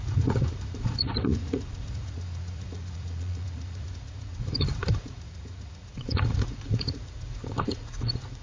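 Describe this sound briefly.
Barn owls shifting and preening in a wooden nest box: bursts of scratchy rustles and clicks in a few clusters.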